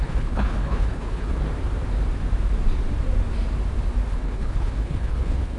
rudolstadt, station, ICE passing
At the station. The sound of an Intercity Train passing by. Unfortunately for the citizen of Rudolstadt the Intercity Trains don stop here but only drive thru the station..
soundmap d - topographic field recordings and social ambiences